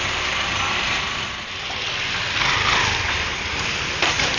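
Busy street traffic noise: motorcycle and vehicle engines running nearby, with a sharp click a little after four seconds in.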